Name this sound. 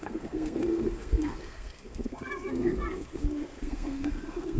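pigeon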